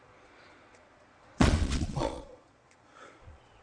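A loud sudden thud about a second in, dying away over about a second, over a faint steady outdoor hiss.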